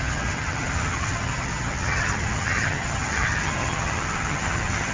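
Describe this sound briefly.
Water splashing from a small fountain jet and rock cascade into a pond, a steady rushing hiss over low city traffic rumble, growing a little louder over time.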